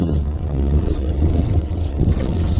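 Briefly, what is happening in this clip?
Steady low rumble aboard a small fishing boat at sea: engine and water noise.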